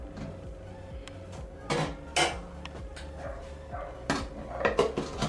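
Kitchen clatter of glass and utensils: two sharp clinks about two seconds in, then a string of knocks and scrapes near the end as a plastic screw lid is put on a large glass jar and twisted shut.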